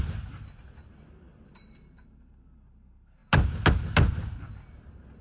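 LAV 6.0's 25mm Bushmaster chain gun firing in short bursts: the last round of a burst right at the start, then a three-round burst about three and a half seconds in, shots about a third of a second apart. Each shot is followed by a rolling echo that dies away over about a second.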